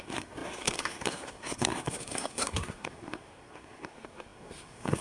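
Close rustling and crinkling with sharp little clicks and knocks, from handling paper and moving the phone around. It comes in two bouts: a longer one over the first three seconds and a short one near the end.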